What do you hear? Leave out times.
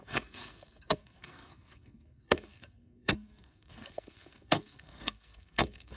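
A narrow-bladed digging tool being jabbed into dry, crumbly soil, digging out a small planting hole.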